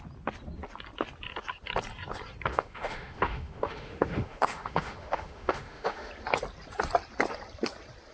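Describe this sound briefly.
Footsteps over stony, grassy ground, with many irregular clicks and crunches, and wind buffeting the microphone.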